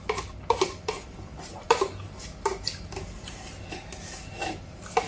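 A plastic spoon scraping and tapping inside a paper cup in scattered light clicks, with soft eating sounds as the last of the food is scraped out and eaten.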